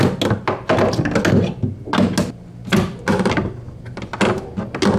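Irregular light clicks and taps of a Phillips screwdriver and metal rack slide rails being unscrewed and pulled off the inside wall of a wine cellar cabinet.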